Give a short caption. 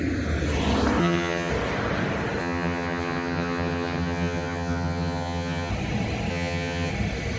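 Long container freight train rolling past close by behind an electric locomotive: a steady rumble of wagon wheels on the rails.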